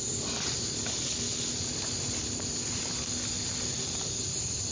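Steady high-pitched chirring of night insects such as crickets, with a few faint small clicks and rustles of hands handling a net.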